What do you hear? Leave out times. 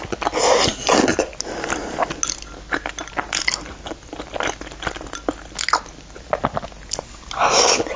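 A person eating close to the microphone: chewing and biting food dipped in milk, with wet mouth smacks and sharp clicks coming in uneven bursts.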